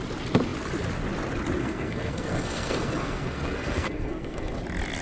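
Wind on the microphone and sea water sloshing along the side of a small fishing boat, with one sharp knock under half a second in. Near the end a wavering pitched hum with a high hiss comes in.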